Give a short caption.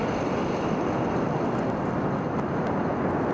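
Falcon 9 rocket's nine Merlin 1D first-stage engines at liftoff and climb-out: a loud, continuous rumble that stays steady throughout.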